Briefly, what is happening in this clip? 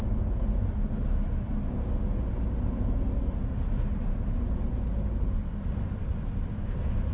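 2018 Mercedes Actros truck driving at road speed.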